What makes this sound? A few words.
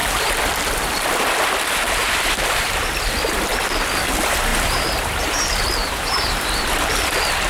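surf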